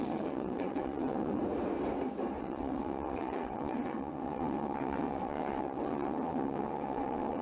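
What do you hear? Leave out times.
Running noise inside a Saikyo Line electric commuter train on elevated track: a steady rumble of wheels on rail.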